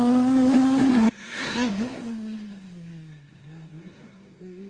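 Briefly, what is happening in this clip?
Rally car engine at full throttle passing close, its pitch climbing and dropping with gear changes.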